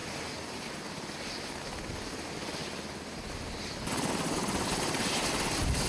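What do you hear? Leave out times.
MH-60R Seahawk helicopter running on the ground with its rotor turning, a steady drone holding several tones.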